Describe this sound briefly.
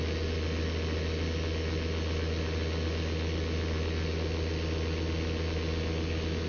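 Paramotor engine and propeller running at a steady throttle in flight, heard close behind the pilot's head: a constant low drone that holds the same pitch throughout.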